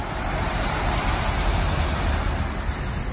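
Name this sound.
traffic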